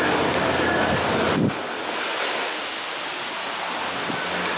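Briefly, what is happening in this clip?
Wind buffeting the microphone.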